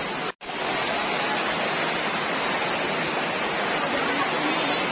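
Steady rush of water from a small jungle waterfall and the shallow stream tumbling over rocks below it. It cuts out for a split second about half a second in, then carries on unchanged.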